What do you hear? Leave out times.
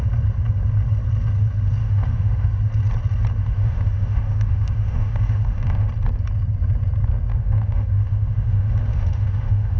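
Wind buffeting the microphone and a bicycle's tyres rolling over a gravel road at speed: a loud, steady low rumble with a few sharp clicks from gravel and rattles.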